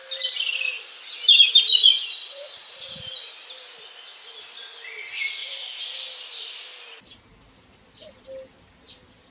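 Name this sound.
dog drinking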